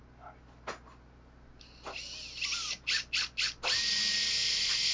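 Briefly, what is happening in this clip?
Power drill: a few short bursts on the trigger with a rising whine.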